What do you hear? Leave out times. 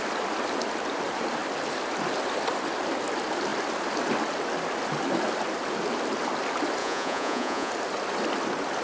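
Shallow river water running over rocky riffles: a steady, even wash of flowing water.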